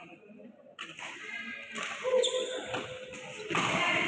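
A badminton rally: a few sharp strikes of racket on shuttlecock, about half a second in, around the middle and shortly before the end, with footwork on the court floor in between.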